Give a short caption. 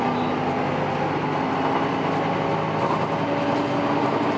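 Articulated city bus heard from inside while under way: engine and drivetrain running over steady road noise.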